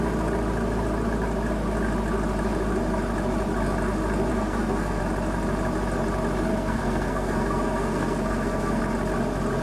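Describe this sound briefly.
Chevrolet Camaro engine idling steadily right after being started.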